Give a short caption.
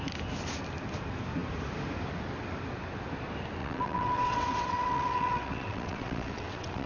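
Steady city traffic noise.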